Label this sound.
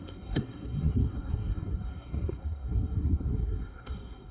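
golf club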